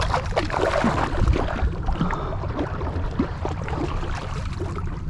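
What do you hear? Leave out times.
Water lapping and trickling against a fishing kayak's hull, with scattered small knocks and clicks.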